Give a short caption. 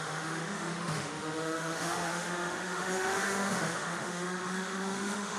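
British Touring Car Championship race cars at speed going past the track edge, engine pitch rising as they accelerate.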